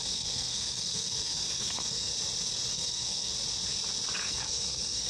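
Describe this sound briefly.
A steady, high-pitched chorus of night insects.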